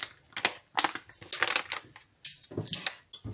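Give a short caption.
Plastic flour bag crinkling and rustling in irregular bursts as it is shaken out over a stainless steel bowl and handled.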